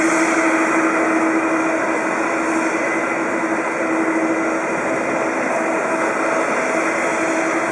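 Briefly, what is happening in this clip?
Boeing 777-200 airliner's turbofan engines running as it taxis: a steady whine with its pitch creeping slightly upward, over a broad rush of engine noise.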